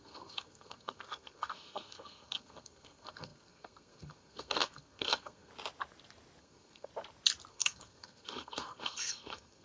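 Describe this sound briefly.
Close-miked chewing of a mouthful of food.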